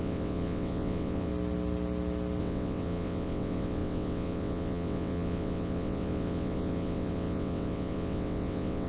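Steady electrical mains hum with many overtones under an even hiss, unchanging throughout: the noise of a blank stretch of videotape after the recording has ended.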